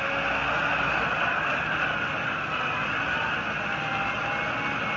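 Prinoth Panther rubber-tracked dumper's diesel engine running steadily as the machine drives over gravel.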